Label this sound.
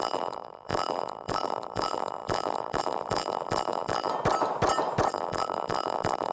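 pistol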